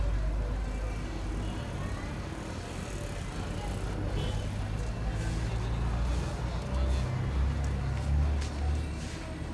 enregistré sur le tournage de bal poussiere dhenri duparc